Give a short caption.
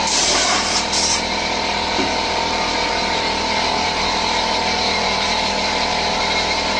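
Air compressor running steadily while a ceiling-texture hopper gun sprays, with several louder hissing bursts of spray.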